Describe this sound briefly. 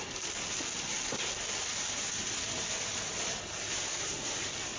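Thin clear plastic foil rustling faintly as it is pulled over and closed around a head of hair, with a few short crinkles.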